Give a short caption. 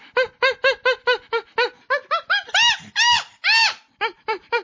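Chimpanzee hooting.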